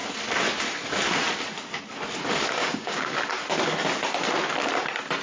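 Plastic shopping bag and the flour bag inside it rustling and crinkling as they are handled, a dense run of irregular crackles.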